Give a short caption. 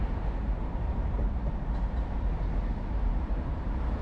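Steady low road rumble of a car driving at speed, with tyre and engine noise heard from inside the cabin.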